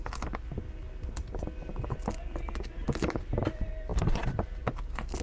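Hands handling embossed cardstock and pressing foam adhesive dots onto it: scattered light clicks and taps at an irregular pace.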